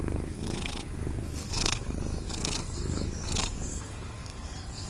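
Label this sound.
cat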